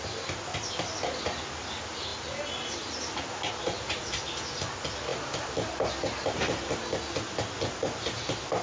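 Wooden pestle pounding chili pepper, garlic and herbs in a mortar: a run of dull knocks, faint at first, then a regular, louder beat of about three or four strokes a second from about five seconds in.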